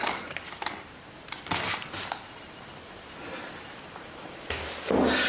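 Handling of fireworks packaging in a cardboard shipping box: scattered light knocks and rustles, then a louder rustling scrape with one sharp bump near the end.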